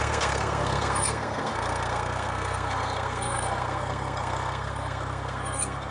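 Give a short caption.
Kubota L3608 tractor's three-cylinder diesel engine running steadily under load while it pulls a disc plough through dry clods.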